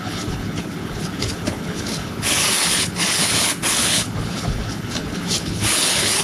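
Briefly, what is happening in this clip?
Aerosol can of Bel-Ray Super Clean chain lube spraying onto a motorcycle drive chain in short bursts.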